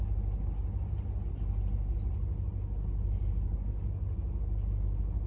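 The yacht's twin inboard diesel engines idling with a steady low hum. A single sharp click comes near the end.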